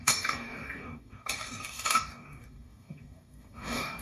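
Metal fork clinking and scraping on a plate as food is picked up, a few separate short clinks.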